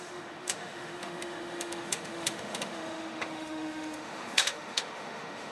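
Scattered sharp metallic clicks and clinks of a hand socket wrench running in a bolt on a gearbox bell housing, with a louder cluster of clicks about four and a half seconds in.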